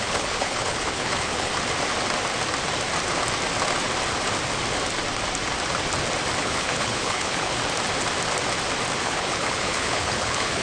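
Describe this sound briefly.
Recorded rain falling steadily: an even hiss with a fine patter of drops, laid in as a background rain-sounds track.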